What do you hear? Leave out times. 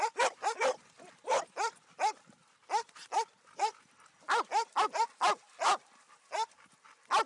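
Dog barking over and over in quick runs of sharp barks.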